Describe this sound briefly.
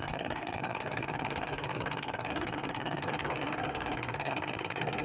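Outboard motor of a small fishing boat running steadily at a constant speed.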